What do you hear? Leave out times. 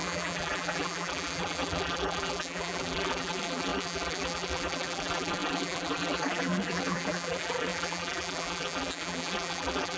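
Caterpillar 320D2 hydraulic excavator running at work: a steady, loud diesel engine and hydraulic noise, broken by a few brief dips.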